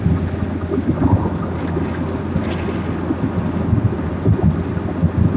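Inside a moving car: a steady low road and engine rumble, with wind buffeting the microphone in irregular low thumps and a few faint ticks.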